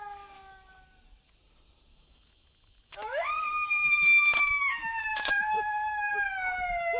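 A coyote howl: a short falling howl at the very start, then after a pause one long howl that rises, holds, steps down and slides slowly lower for nearly five seconds. Two sharp cracks sound during the long howl.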